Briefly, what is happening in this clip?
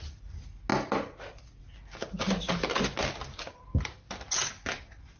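A deck of oracle cards being shuffled by hand: bursts of rapid card clicks, about six of them, with short pauses in between.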